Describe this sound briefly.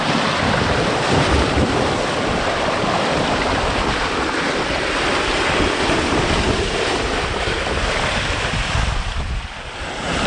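Wind buffeting the microphone over the rush of water along the hull of a Hallberg-Rassy 54 sailing yacht sailing fast on a gusty beam reach.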